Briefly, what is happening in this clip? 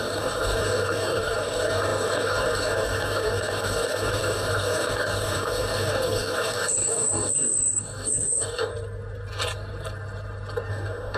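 Audio from a tape played back on a repaired Sony BVW-35 Betacam recorder, heard through a small old Sony TV monitor's speaker: a steady run of sustained tones with no speech, under a constant low hum.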